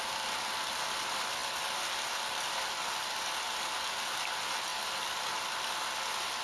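Road bike on an indoor stationary trainer, its rear wheel and roller spinning in a steady whir with a faint hum as the rider pedals.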